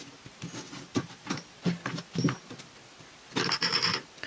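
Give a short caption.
Hands handling a sewn book block and a wooden book press on a tabletop: scattered taps, knocks and rustling.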